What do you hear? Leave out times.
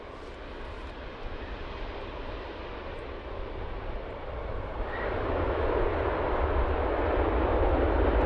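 Boeing 757-200 freighter's jet engines on landing.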